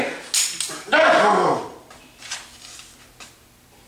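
A person's loud, wordless shout, falling in pitch, lasting under a second, with a brief sharp noise just before it. After the shout only a few faint knocks are heard.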